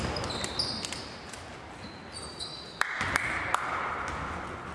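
Basketball game in play: sneakers squeak sharply on the court floor and the ball bounces, with a few sharp knocks just after three seconds in.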